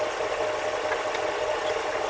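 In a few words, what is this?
scrubbing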